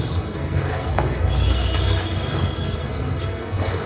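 Green peas in tomato masala cooking in a pan on a gas stove: a low steady rumble with faint sizzling.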